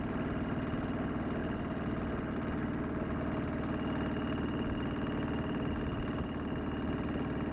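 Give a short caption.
Wooden motorboat's engine running steadily under way, a loud even drone with a thin steady whine on top, along with water washing past the hull.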